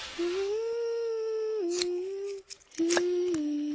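A voice humming a slow tune in long held notes that step up and down, with a short pause partway through. A few soft clicks sound along with it.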